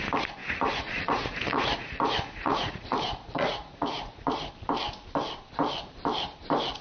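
A 3/4-inch steel chisel stropped bevel-down on a leather strop charged with chromium oxide compound: quick, even back-and-forth rubbing strokes, about two or three a second. This is the final polishing of the edge after the diamond plates.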